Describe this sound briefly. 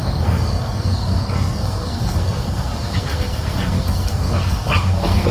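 Insects chirping steadily in a high, pulsing tone over a low steady hum, with a few faint short sounds from two dogs play-wrestling on grass.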